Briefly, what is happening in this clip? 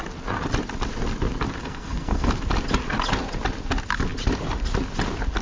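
E-mountain bike riding fast over a rocky trail: tyres and frame clattering over stones in a dense run of irregular knocks, over a constant low wind rumble on the microphone.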